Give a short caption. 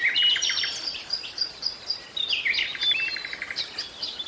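Songbirds singing.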